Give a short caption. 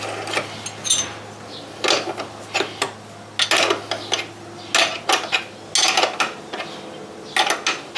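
Metal clicks and clinks of nuts and a wrench being worked on the threaded height-adjusting bolt of an industrial sewing machine's clutch motor.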